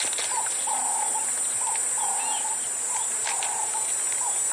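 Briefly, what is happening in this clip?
Loud, steady cicada chorus, with a giraffe feeding close by on acacia: scattered short clicks and snaps from browsing.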